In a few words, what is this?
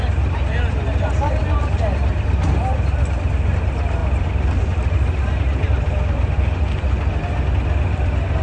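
diesel engine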